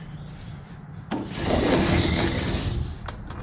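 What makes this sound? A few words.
sliding door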